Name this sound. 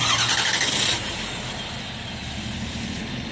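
pickup truck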